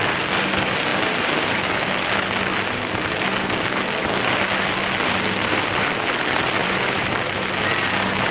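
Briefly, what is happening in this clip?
Fireworks on the Scoppio del Carro cart going off in a dense, unbroken crackle and hiss, steady throughout with no single bang standing out.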